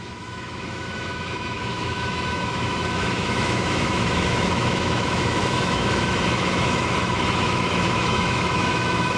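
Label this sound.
engine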